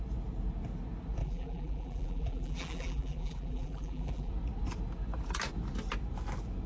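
Low steady rumble inside a car, with a plastic drink bottle being handled: a short crinkle about two seconds in and two sharp clicks near the end.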